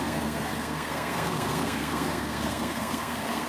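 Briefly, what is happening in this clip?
Meat-processing machinery running with a steady, loud mechanical noise from an electric motor drive.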